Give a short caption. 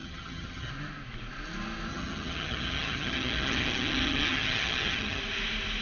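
Snowmobile engine running at speed, heard from the rider's seat.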